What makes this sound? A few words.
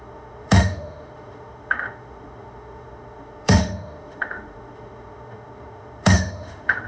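hammer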